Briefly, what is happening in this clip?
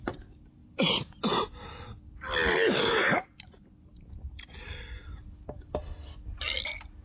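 A man gagging and retching in several short bouts.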